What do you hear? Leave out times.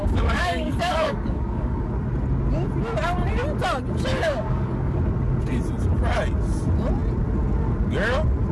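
Steady low road and engine rumble inside a moving car's cabin, with voices talking over it on and off.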